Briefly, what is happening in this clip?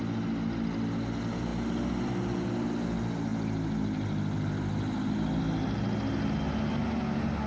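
Passenger hovercraft's engines and twin ducted propellers running loudly as it approaches and comes up onto the bank.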